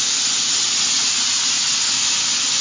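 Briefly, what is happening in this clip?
Maize flour milling machinery running: a loud, steady mechanical hiss and whir from the mills and their belt drives.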